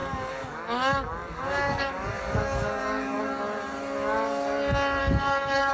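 Snowmobile engines revving and easing off as the sleds carve through powder, more than one engine at once, their pitch rising and falling with the throttle.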